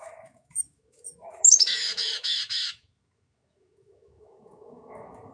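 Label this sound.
chickadee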